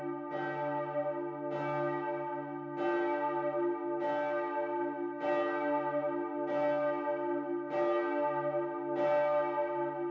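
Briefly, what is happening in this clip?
Bronze church bells of Bremen's St. Petri Cathedral swinging and ringing, each stroke leaving a long ring over a steady low hum.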